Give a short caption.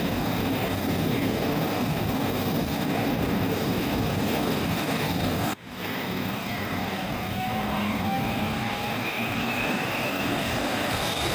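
F-35B jet engines running on the flight line.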